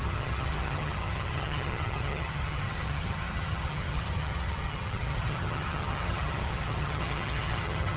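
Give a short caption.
Isuzu NQR minibus's diesel engine running with road noise, heard from inside the cabin while the bus drives along; a steady low rumble with a few faint rattles and clicks.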